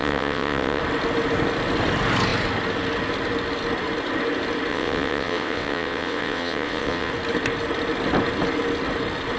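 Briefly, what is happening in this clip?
Steady wind and road noise on a bicycle-mounted camera's microphone as a road bike rolls along asphalt, with a steady hum underneath and a few brief swells.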